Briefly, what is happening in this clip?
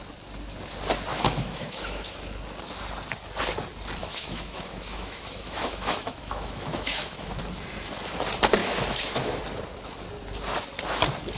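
Irregular thuds and scuffs of feet stepping and shifting on a gym floor, with blocks and kicks landing, during a paired sambo drill of defences against kicks and punches. A steady low hum runs underneath.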